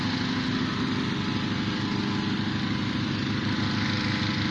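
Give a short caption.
Petrol-engined inflator fans running steadily, blowing cold air into hot air balloon envelopes during cold inflation.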